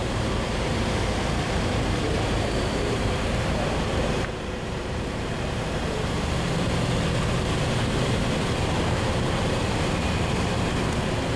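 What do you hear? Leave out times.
2010 Daihatsu Terios TX idling with a steady low hum, its sound mixed with camera-handling noise.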